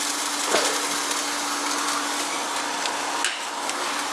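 Steady low hum and soft hiss of a kitchen, with two light knocks, the second sharp, as a stick blender is handled in a steel pot before it is switched on.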